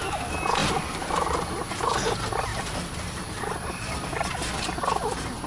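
Racing pigeons cooing in a loft: short, scattered calls at a moderate level, with a few faint clicks.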